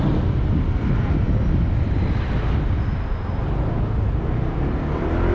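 Motorcycle engine running while riding, under a heavy low rumble of wind on the microphone; about four and a half seconds in, the engine note rises as it picks up speed.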